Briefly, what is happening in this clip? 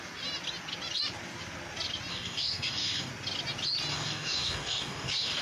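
Caged zebra finches calling.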